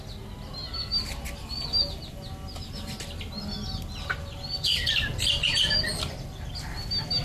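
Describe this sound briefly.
Red junglefowl clucking and calling.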